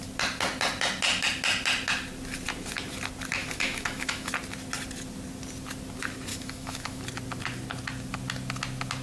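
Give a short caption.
Hands handling an NVMe SSD enclosure.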